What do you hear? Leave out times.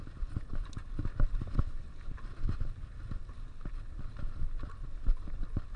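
Mountain bike being ridden over a dirt cross-country trail: a steady low rumble of wind on the microphone and tyres on the ground, broken by frequent knocks and rattles from bumps, with one sharp click late on.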